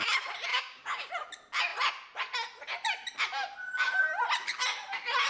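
Umbrella cockatoo calling loudly in a rapid series of short harsh calls with its crest raised. It is an excited tantrum call, which the owner likens to a flock call.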